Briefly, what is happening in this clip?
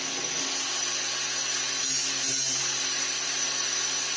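A few knocks as a decorative wood-effect panel is handled.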